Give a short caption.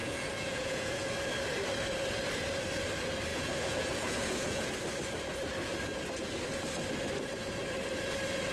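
A freight train of coal hopper cars rolling steadily past at a crossing, with loud, even wheel and rail noise and the clickety-clack of wheels over the rail joints. A steady high ringing tone runs under the wheel noise.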